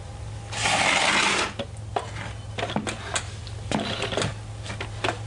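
A wooden lever arm being shifted and refitted on the metal shaft of a homemade windlass: a scraping rasp about a second in, then a string of light clicks and knocks as the wood and metal are handled. A steady low hum sits underneath.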